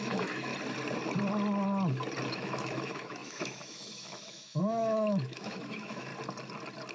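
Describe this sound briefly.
Underwater audio of a scuba diver breathing through a regulator.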